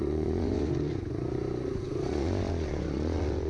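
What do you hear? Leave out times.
Dirt bike engine running along a trail, its pitch rising and falling with the throttle, over a low rumble of wind on the microphone and the rattle of the bike over rough, muddy ground.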